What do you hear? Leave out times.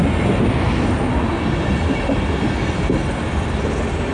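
Deutsche Bahn Intercity coaches rolling past as the train pulls out.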